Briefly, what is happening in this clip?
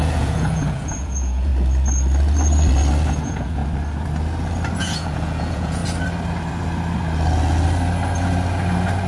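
Caterpillar D6R XL crawler bulldozer's diesel engine working under load as the dozer pushes soil and a felled log.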